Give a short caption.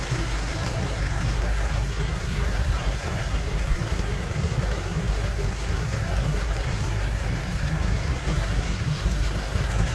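Low, steady engine rumble of tractors idling.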